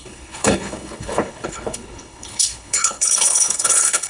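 Glassware clinking and being set down on a tiled counter: one sharp clink under a second in, a few lighter knocks, then a quick run of clinks near the end with a brief ring of glass.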